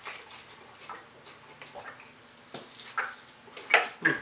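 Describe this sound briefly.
Eating and drinking mouth sounds.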